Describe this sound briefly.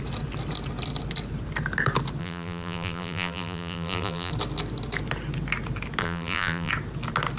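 A cat eating dry kibble.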